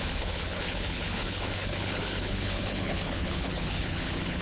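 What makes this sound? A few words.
engine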